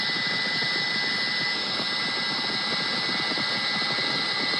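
Steady turbine whine and rushing rotor noise of a news helicopter, an even high hiss with a thin high whistle held throughout.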